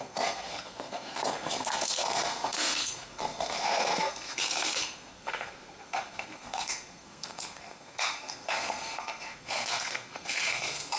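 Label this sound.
blister pack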